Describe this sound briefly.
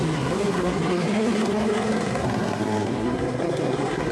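Kamov Ka-26 helicopter flying low overhead, its twin radial piston engines and coaxial rotors running.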